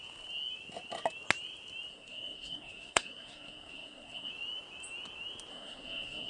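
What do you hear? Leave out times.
Evening chorus of spring peepers: many small frogs giving short, high, rising peeps that overlap into a continuous shrill trill.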